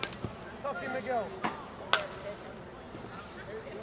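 Soccer ball being kicked during play on artificial turf: a few short, sharp kicks, the loudest about two seconds in, with a distant shout of "go" between them.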